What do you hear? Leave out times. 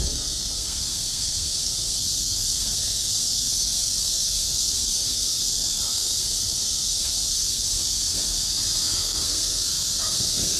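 Cicadas buzzing in a steady, high-pitched chorus.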